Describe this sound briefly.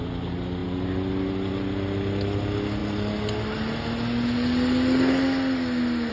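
Diesel 4x4 pickup truck at full throttle pulling a sled.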